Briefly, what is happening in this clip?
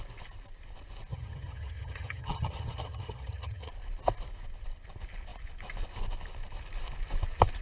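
Mountain bike being ridden along a dirt trail: a steady low rumble from the tyres, with irregular sharp clicks and knocks as the bike rattles over bumps.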